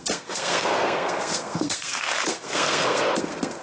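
Irregular rifle gunfire on a shooting range: a string of sharp cracks, some under half a second apart and others a second or so apart, with echoes filling the gaps between them.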